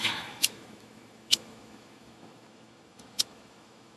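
A cigarette lighter being struck to light a cigarette: a short hiss near the start, then three sharp clicks, the last one after a gap of about two seconds.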